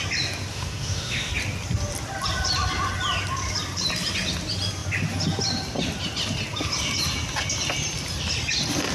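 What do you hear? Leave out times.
Many short, high chirps and calls, with a few brief gliding squeaks and small clicks, over a faint low hum.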